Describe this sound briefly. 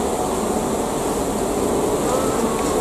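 A mass of honeybees on an open brood frame buzzing in a steady hum, centred low around a mid-low pitch with faint wavering tones, with no breaks.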